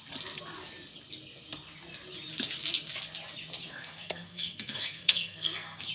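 Children slurping and chewing noodles, with forks and spoons clicking and scraping on their plates now and then.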